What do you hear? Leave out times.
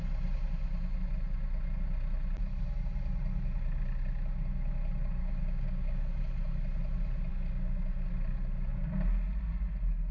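Rigid inflatable boat (Parker 750 Baltic) running at speed: steady engine drone under heavy wind and rushing water.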